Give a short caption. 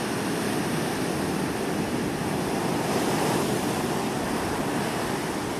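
Ocean surf breaking and washing up a sandy beach: a steady rush of waves.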